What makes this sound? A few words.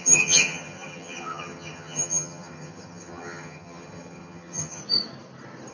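bird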